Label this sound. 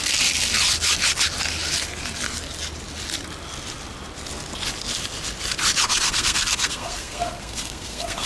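tinder scraping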